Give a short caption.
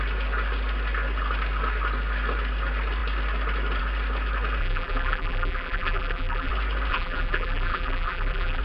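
Steady electrical hum and hiss from a security camera's microphone, with faint scattered ticks.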